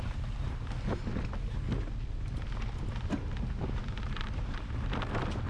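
Wind buffeting the microphone while a mountain bike is ridden over bumpy grass, with a steady low rumble and frequent small rattles and knocks from the bike.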